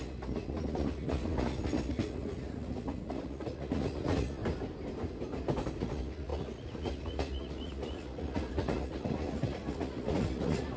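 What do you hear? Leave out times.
ICF passenger coach running on the line, heard from on board: a steady rumble with the wheels clicking and clattering over rail joints.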